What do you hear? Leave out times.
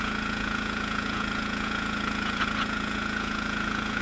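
Allis-Chalmers HB-112 garden tractor's engine running steadily while driving a 48-inch Sweepster rotary broom through snow, with a steady high whine over the engine note.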